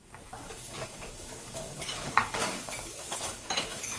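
Food sizzling in a hot frying pan: a steady hiss full of small pops that fades in at the start, with a few short clinks of cookware or utensils, the sharpest about two and a half seconds in.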